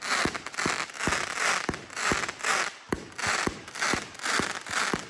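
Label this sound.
fireworks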